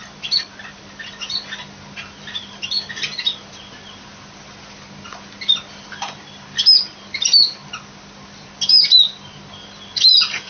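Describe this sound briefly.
Munias calling.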